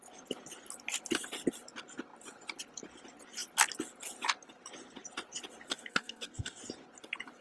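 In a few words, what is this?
chewing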